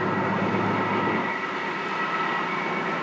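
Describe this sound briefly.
Harbour tug's diesel engines running under way as it passes, a steady low drone with steady higher whining tones over it.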